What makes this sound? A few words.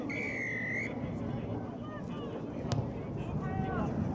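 whistle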